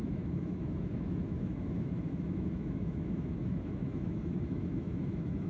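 Steady low rumble of an airliner's engines and airflow, heard inside the passenger cabin.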